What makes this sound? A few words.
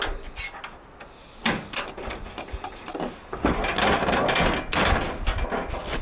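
camp gear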